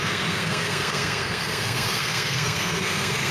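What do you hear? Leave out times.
Several 1:10 electric RC touring cars racing: high motor whines glide up and down as the cars speed up and slow, over a steady rushing noise.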